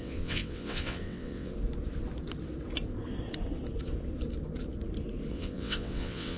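Fishing rod, reel and tackle being handled on a bass boat's deck: scattered small clicks, taps and rattles over a steady low rumble.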